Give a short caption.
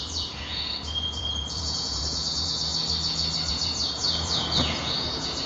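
Small birds chirping and trilling over and over, in quick high runs, with a low steady hum underneath.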